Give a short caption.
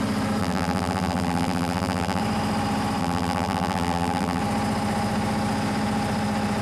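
John Deere 4045HF285 4.5-litre four-cylinder turbo diesel of a Multitek MG100 generator set running steadily with no load, heard from outside its sound-attenuated enclosure. The sound is an even hum with a steady higher whine over it, unchanging throughout.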